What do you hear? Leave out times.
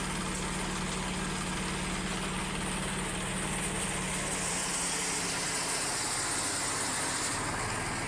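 Single-cylinder diesel engine driving a hemp decorticator, running steadily.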